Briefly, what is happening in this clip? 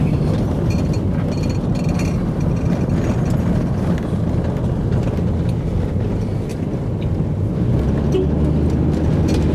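A vehicle driving along a road, heard from inside the cabin: steady engine and road noise.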